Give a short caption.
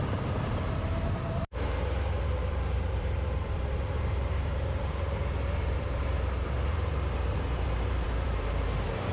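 Shantui crawler bulldozer's diesel engine running under load as the blade pushes soil, a steady heavy low rumble.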